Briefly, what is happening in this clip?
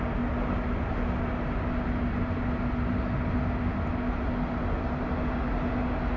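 Inside a moving 81-740 Rusich metro car.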